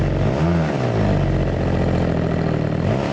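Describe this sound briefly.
Small NGH 17cc gas engine in an RC P-51 Mustang model running steadily near idle.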